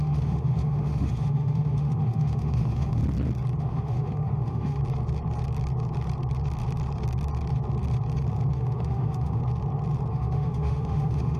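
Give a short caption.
Steady rush of wind and low road rumble on the microphone of a bicycle ride at about 40 km/h, continuous throughout.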